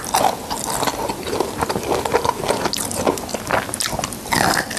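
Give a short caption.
A person chewing and biting into black tiger shrimp close to the microphone: crunching with a dense run of small, irregular clicking mouth sounds.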